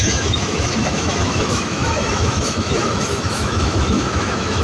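Tank cars of a manifest freight train rolling past close by: a continuous rumble of steel wheels on rail, with irregular clatter as the wheels cross the rail joints.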